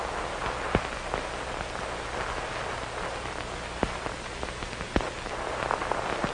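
Old-film surface noise: a steady hiss and low hum with scattered sharp crackles and pops, the loudest about half a second in and about four and a half seconds in.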